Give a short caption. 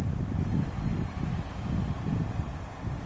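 Wind buffeting the microphone in gusts.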